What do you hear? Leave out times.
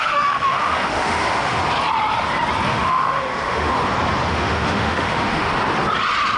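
Steady rush of freeway traffic passing at speed, with several short wavering high-pitched sounds breaking through at intervals.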